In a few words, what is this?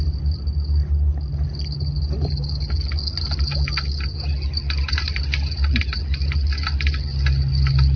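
cicada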